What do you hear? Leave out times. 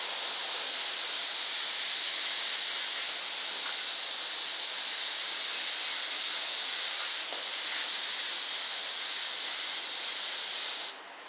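Compressed-air paint spray gun hissing steadily as it sprays paint.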